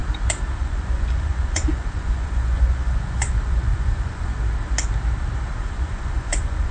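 Six faint, sharp single clicks at a computer, about one every one and a half seconds, over a low steady hum.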